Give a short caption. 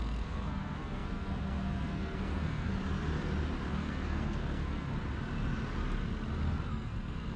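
Steady street traffic noise of cars and scooters, heard while riding along a city road, with a constant low rumble throughout.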